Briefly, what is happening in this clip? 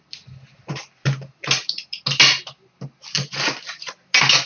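Plastic shrink-wrap being cut and torn off a sealed hockey card hobby box, crinkling and crackling in short bursts.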